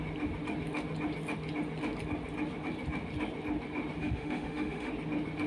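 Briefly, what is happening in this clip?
A steady hum with a fast, even pulse, as of a small motor running, with faint clicks here and there.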